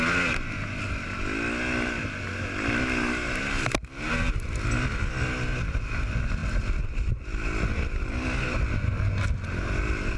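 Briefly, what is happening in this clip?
Off-road dirt bike engine at race pace, its pitch rising and falling again and again as the rider works the throttle and shifts gears, with scattered knocks and clatter from the bike over the rough trail.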